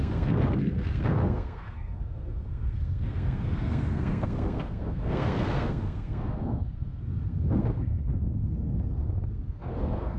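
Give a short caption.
Loud wind rushing over the microphone during fast flight under a speed wing.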